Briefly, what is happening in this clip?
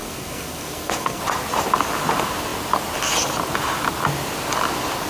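A pen marking the pages of a book, with paper rustling.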